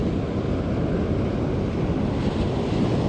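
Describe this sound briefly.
Ocean surf breaking and washing up the sand in a steady wash, with wind buffeting the microphone.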